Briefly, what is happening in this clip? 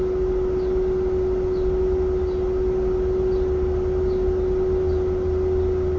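A steady, single-pitched drone tone, like a sustained pure note, holding without change.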